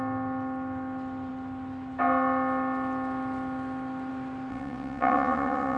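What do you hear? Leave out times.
A single church bell tolling slowly. It fades in.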